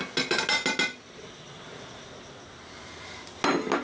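An orange glazed bowl clinks against the rim of a glass Pyrex measuring cup several times in the first second as flour is tipped out of it. One loud, sharp knock with a short ring follows near the end.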